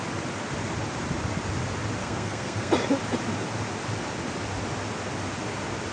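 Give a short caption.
Steady rush of water from a small cascade pouring into a muddy stream.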